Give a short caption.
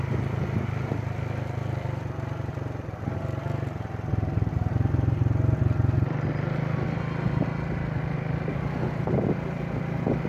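Motorcycle engine running while being ridden over a rough dirt track. The engine note shifts several times.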